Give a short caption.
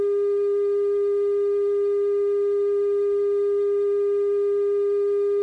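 Videotape line-up test tone that goes with colour bars.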